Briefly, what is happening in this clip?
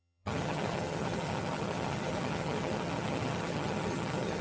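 Off-road 4x4 engine running steadily as the vehicle crawls through a muddy course.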